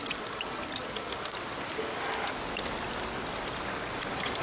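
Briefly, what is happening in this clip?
Battered fritters deep-frying in a large wok of hot oil: steady sizzling with scattered pops and crackles.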